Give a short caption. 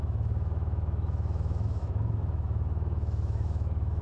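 Motorcycle engine running at low speed in slow traffic, a steady low rumble throughout.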